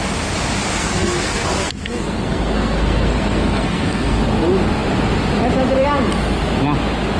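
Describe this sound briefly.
Steady rush of a fast-flowing water channel, mixed with traffic noise from the road on the bridge overhead.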